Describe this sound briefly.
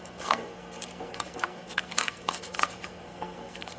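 Scattered sharp metallic clicks and clinks of hand tools being handled at a cast-iron engine block.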